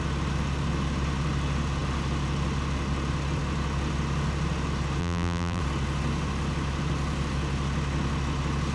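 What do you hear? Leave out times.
Cummins ISL8.9 inline-six diesel of a Dennis Enviro 500 double-decker bus idling steadily.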